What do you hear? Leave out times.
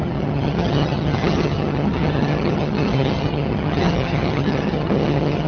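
Cabin noise of a Scania K360IB coach on the move, heard from the driver's cab: a steady engine and road drone with light rattles and clicks from the interior.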